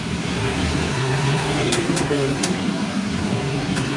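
Steady rumble of street traffic, with a few brief sharp clicks about two seconds in and again near the end.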